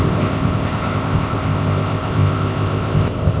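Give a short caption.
Steady roar of a restaurant kitchen's gas burners and ventilation around a large boiling soup cauldron, with scattered sharp clinks of earthenware bowls and a metal ladle.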